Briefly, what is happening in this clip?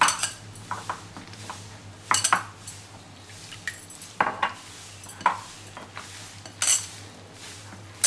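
Okra pieces being mixed by hand in a bowl with flour, spices and a little water.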